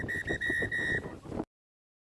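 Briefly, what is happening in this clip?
Referee whistles blown on the pitch.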